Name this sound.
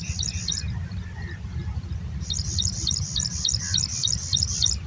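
bird call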